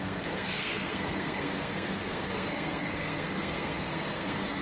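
PET sheet extrusion line running: a steady machine drone with a thin, constant high whine, and a short hiss about a second in.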